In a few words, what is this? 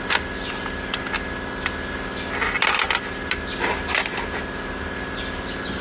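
hand tools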